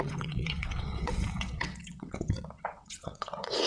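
A metal spoon clicking and scraping against a plate as macaroni with ketchup is scooped up, in several sharp separate ticks. Near the end there is a short noisy mouth sound as the spoonful goes into the mouth.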